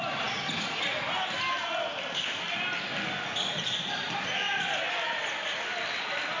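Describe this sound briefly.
Live basketball game in a large gym: crowd and player voices chattering and calling out, with a basketball bouncing on a hardwood court and a few sharp impacts, echoing in the hall.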